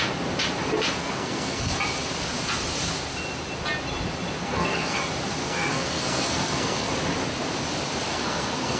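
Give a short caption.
Steady rumbling storm noise at sea: wind and waves together with a vessel's rumble.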